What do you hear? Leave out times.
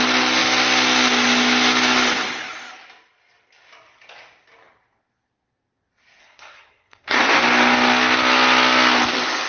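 Corded hammer drill boring into a wall in four bursts.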